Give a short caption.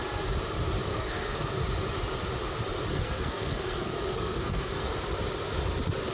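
Steady background noise: a low rumble with an even hiss above it, without distinct events.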